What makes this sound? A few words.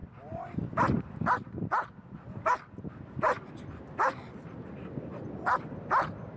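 dog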